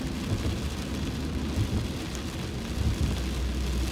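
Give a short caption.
Heavy rain falling on a car's windshield and roof, heard from inside the cabin while driving, over a steady low hum of the engine and tyres on the wet road.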